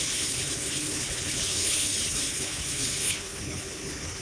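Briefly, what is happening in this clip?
Gravity-feed compressed-air paint spray gun hissing steadily while spraying paint onto a car door.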